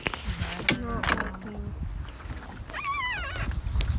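Sharp knocks against a small fishing boat as a fish is reeled in, over a low rumble of wind and water. Near the end comes a short vocal sound that wavers and falls in pitch.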